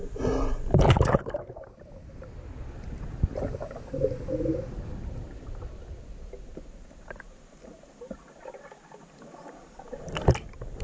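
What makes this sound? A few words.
underwater water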